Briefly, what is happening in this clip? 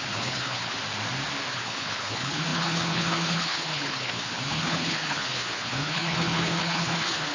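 Rain pouring onto floodwater over a road, a steady hiss.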